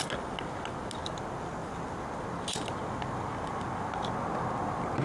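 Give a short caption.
A few sharp clicks from a lighter being worked over a homemade plastic-bottle gravity bong.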